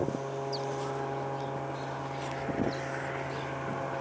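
Steady drone of a distant motor, a low hum with even overtones that sets in just after the start, with a few short, faint high chirps from birds over it and one soft knock near the three-second mark.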